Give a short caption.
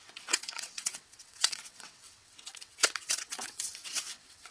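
Foil wrapper of a Pokémon trading-card booster pack crinkling and crackling in irregular snaps as fingers work at it, trying to tear it open.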